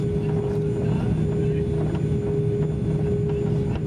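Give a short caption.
Steady cabin drone inside an Airbus A340-600 taxiing on the ground, its four Rolls-Royce Trent 500 engines running at idle: a low hum with a higher steady tone on top.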